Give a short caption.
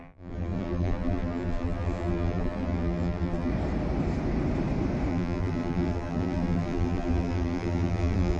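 Cleveland RTA Red Line rapid-transit train arriving at an underground platform and stopping: a loud, steady rumble of wheels and traction gear.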